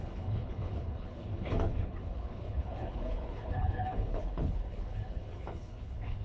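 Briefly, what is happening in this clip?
Toden Arakawa Line streetcar running along its track: a steady low rumble with about five sharp clicks at irregular intervals as the wheels cross rail joints.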